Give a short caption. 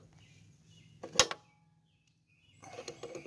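Handling noise of a rubber mower-deck V-belt and the metal deck pulley as the belt is worked by hand around the pulley.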